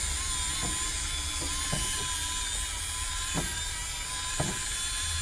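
Hurricane Spin Duster, a battery-powered spinning dusting brush, with its small motor whirring steadily with a high whine as the rotating brush head sweeps across window-blind slats. A few light knocks come as it bumps the slats.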